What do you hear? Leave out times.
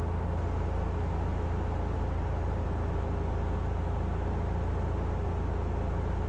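Cessna 172's piston engine and propeller running at a steady setting, a continuous deep drone with a steady hum above it, as heard inside the cabin.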